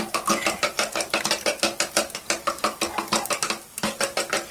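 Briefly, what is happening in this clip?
Fork beating eggs in a small plastic bowl.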